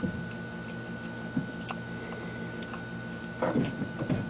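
Small clicks and taps of a 35mm film cartridge and spool being handled in a plastic-and-metal RB67 film insert, with a brief burst of louder handling near the end.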